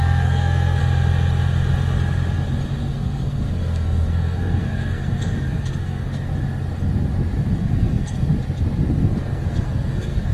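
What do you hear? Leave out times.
Massey Ferguson 2640 tractor's six-cylinder diesel engine running steadily under load as it pulls a land leveler.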